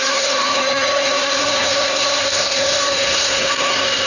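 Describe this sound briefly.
Prettycare W200 cordless stick vacuum's motor spinning up to a steady high whine, with scattered clicks of small aquarium rocks striking the nozzle and wand. It cannot lift the rocks from the carpet.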